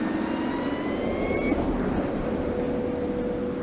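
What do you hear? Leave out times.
Audi Q4 Sportback e-tron electric SUV driving.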